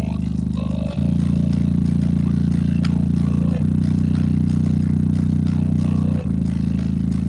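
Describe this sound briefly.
JBL Charge 4 Bluetooth speaker's woofer playing a bass test track at 94% volume in low frequency mode, driven to hard excursion.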